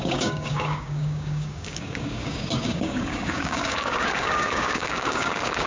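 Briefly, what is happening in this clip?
A metal lid clanks onto a large aluminium wok, with a couple more knocks.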